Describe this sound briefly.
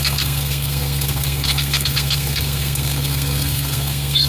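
Juvenile white-rumped shama (murai batu) singing in short phrases of quick sweeping notes and buzzy rattles.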